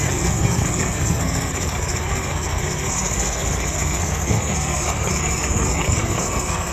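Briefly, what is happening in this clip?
JCB 210S backhoe loader's diesel engine idling steadily.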